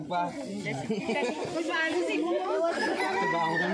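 Adults and children talking over one another, with no single voice standing out. A longer, higher drawn-out call runs through the middle of the chatter.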